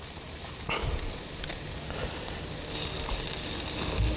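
Tandoori chicken pieces sizzling steadily as they cook, nearly done, with a sharp click about a second in and a low thump near the end.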